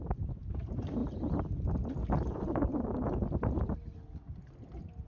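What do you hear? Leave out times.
Wind buffeting the microphone on a small boat on open water, with water noise and uneven knocks.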